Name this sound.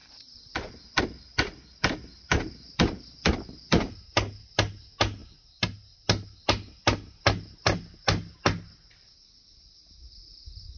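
hammer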